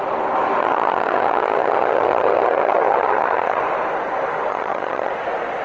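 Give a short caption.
Twin turboprop engines of an ATR 72-500 running as it taxis.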